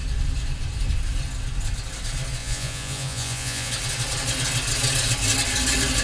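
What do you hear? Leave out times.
The GM 350 cubic-inch V8 crate engine of a 1973 Chevrolet Camaro Z28, fed by a Holley four-barrel carburetor, running with its exhaust rumble.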